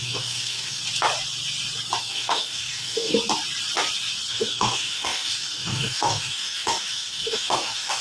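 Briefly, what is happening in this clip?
Green chilies being snapped into pieces by hand and dropped into a plastic blender jar: a string of irregular light snaps and clicks over a steady background hiss.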